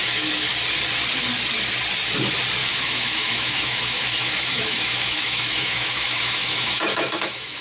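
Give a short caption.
Ground pork sizzling steadily as it fries in a wok with garlic and onion.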